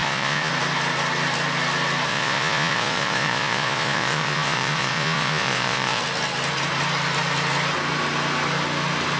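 Small engine of a walk-behind tiller running steadily under load as its tines dig a trench in soil. The engine note dips briefly about six seconds in, then steadies again.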